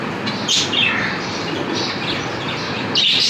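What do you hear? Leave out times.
Small pet parrots chirping and chattering in a cage: short, sharp high chirps come again and again.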